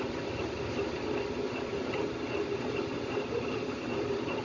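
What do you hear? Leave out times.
Steady hum of a running electric machine in a workshop.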